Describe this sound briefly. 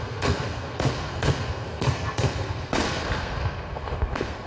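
Daytime fireworks display.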